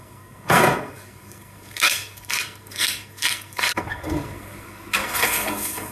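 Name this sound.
pepper grinder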